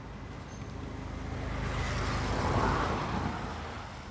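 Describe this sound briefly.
Road traffic passing close by.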